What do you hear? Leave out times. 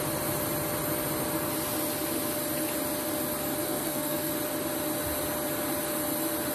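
TIG welding arc burning steadily on 6 mm steel as an automatic carriage carries the torch: a continuous even hiss with a steady hum under it, unchanging throughout.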